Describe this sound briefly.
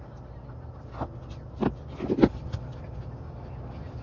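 A bowl and a baby's hands knocking and slapping on a wooden floor: about five or six sharp knocks at irregular times.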